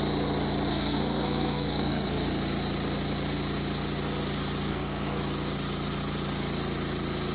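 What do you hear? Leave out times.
A portable band sawmill's small horizontal-shaft gas engine runs steadily.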